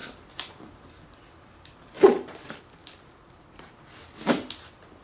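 Knife cutting the packing tape along a cardboard box's seam: a few short rasps of the blade on the tape and cardboard, the loudest about two seconds in and another near the end.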